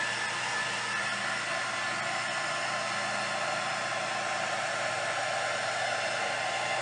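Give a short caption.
Handheld craft heat gun blowing steadily on wet epoxy resin, heating it to bring bubbles to the surface and pop them.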